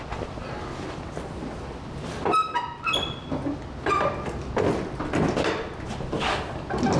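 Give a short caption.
Loaded convertible hand truck, laid down as a four-wheel dolly, pulled across a concrete floor and up over a raised lip, with wheels rolling and bumping and the load thunking.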